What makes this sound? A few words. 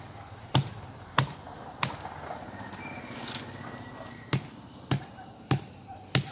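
chopping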